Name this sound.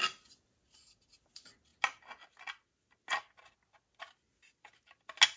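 plastic parts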